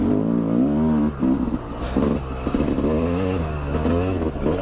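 Yamaha dirt bike engine being ridden hard, revving up and down over and over, its pitch rising and falling with the throttle.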